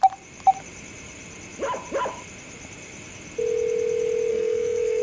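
Two short keypad beeps as a phone number is dialled, a dog barking twice, then the ringback tone of an outgoing call: one steady beep starting about three and a half seconds in and lasting about two seconds.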